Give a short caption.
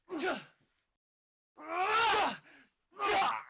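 A badly beaten man groaning and gasping in pain.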